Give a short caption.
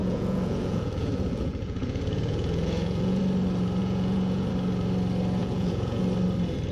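Petrol walk-behind rotary lawn mower running steadily while cutting slightly overgrown grass.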